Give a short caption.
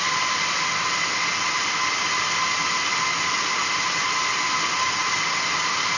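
Several circular looms weaving woven polypropylene sack fabric, running with a loud, steady mechanical din and a constant high whine.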